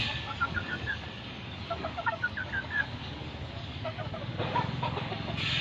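Bantam chickens clucking softly in three quick runs of short rising notes. A steady high buzz comes in near the end.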